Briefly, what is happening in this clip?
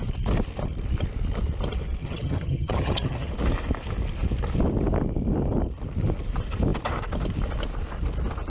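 Mountain bike riding down a rocky dirt trail: tyres rumbling over dirt and stones with frequent knocks and clatter from the bike.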